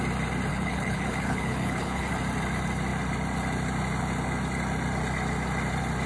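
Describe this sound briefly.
Walk-behind gas snowblower engine running steadily under load as it throws snow.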